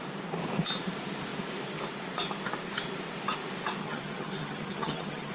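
Scattered light metallic clinks and taps, about a dozen, as a Stihl MS660 chainsaw cylinder and a billet aluminium crankcase are handled and set against each other; a louder knock comes near the end, over a steady low hum.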